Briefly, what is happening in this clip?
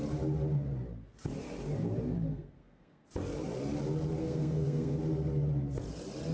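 LPG-fired pyrophone (flame organ) pipes sounding a series of long, held low notes with strong overtones over a rushing hiss of burning gas, each note bending in pitch as it starts and stops.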